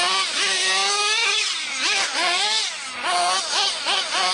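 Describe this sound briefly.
Radio-controlled off-road car's small engine revving up and down as it is driven, its pitch rising and falling in quick repeated sweeps.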